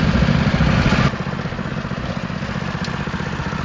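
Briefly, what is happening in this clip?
Small go-kart engines running loudly.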